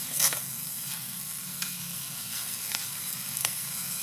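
Pork and alugbati greens sautéing in a wok with a steady sizzle. A spatula scrapes across the pan about half a second in, followed by a few light clicks of the spatula against the wok as the mixture is stirred.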